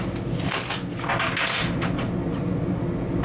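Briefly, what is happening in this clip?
A deck of tarot cards being shuffled by hand.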